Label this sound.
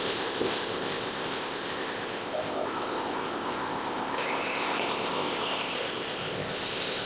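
grinder, frying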